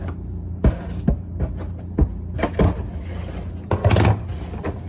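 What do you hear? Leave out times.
Irregular clicks, knocks and taps of items and packaging being handled and set down on a kitchen counter.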